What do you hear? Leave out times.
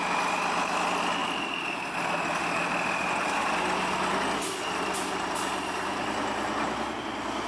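Tatra 815 8x8 trial truck's diesel engine working hard, its revs swelling and easing off. A high whine rises and falls in pitch with the engine.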